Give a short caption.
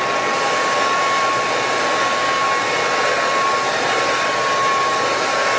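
Handheld hair dryer running steadily, a rush of air with a steady whine, drying hair.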